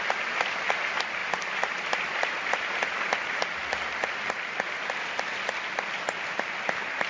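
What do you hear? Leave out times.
A concert audience applauding, a dense even clatter of many hands.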